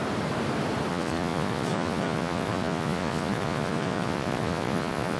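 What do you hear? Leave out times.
Steady rush of river water, an even hiss that never changes in level.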